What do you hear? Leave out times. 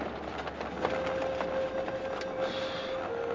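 Steady wind noise on the microphone with scattered faint clicks.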